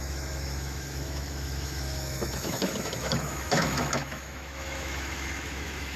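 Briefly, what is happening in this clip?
John Deere 1026R compact tractor's three-cylinder diesel running steadily as it drives and pushes snow with its front loader.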